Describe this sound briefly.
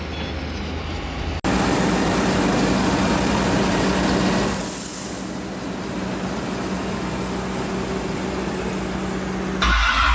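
Heavy dump truck's diesel engine working in deep mud.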